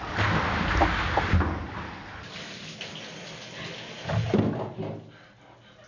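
Ice water poured from above onto a person, splashing over her and onto the tub floor for about five seconds, then a short loud burst just after four seconds in.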